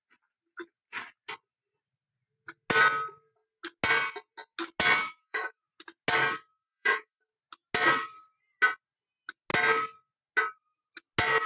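Metal-on-metal hammer blows driving a new bush into a John Deere 5055E tractor's front axle spindle housing: a string of sharp ringing clangs, a few light taps at first, then strikes about every half second from roughly two and a half seconds in.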